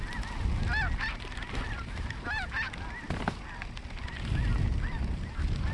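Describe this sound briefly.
Snow geese honking: short, high calls repeated over and over.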